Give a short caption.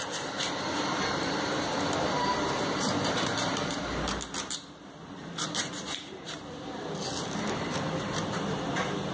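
Small kitchen knife sawing through a tomato held between two forks, in three long stretches of steady rasping. Between the stretches come sharp clicks as the slices are finished.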